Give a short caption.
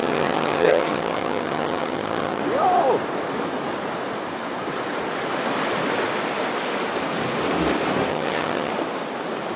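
Small sea waves washing and splashing over shoreline rocks, a steady rush of surf.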